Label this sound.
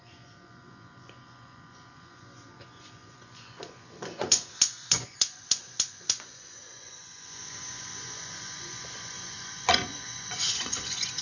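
water pouring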